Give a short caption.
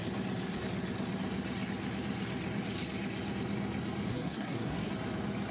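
CAC Boomerang fighter's Pratt & Whitney Twin Wasp radial piston engine running steadily on the ground, propeller turning.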